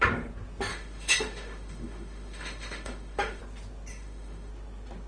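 Plates, glasses and cutlery clinking and knocking on a dining table as food is served: a few sharp clinks in the first three and a half seconds, the loudest near the start and about a second in.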